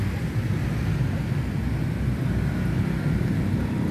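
A steady low rumble, like a vehicle engine, with a faint hum coming in near the end.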